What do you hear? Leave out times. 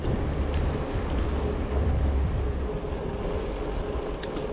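Wind buffeting the microphone and tyre noise from a road bike being ridden.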